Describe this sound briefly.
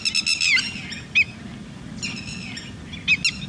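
Red-wattled lapwing calling.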